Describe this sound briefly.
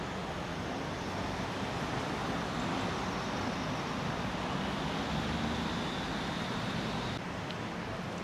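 Steady city street traffic noise.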